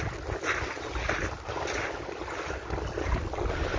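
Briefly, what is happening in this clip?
Small waves lapping and splashing irregularly at a pebbly lake shore, with a low wind rumble on the microphone.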